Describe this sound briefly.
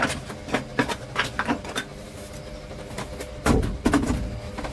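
Wooden offcuts knocking and clattering.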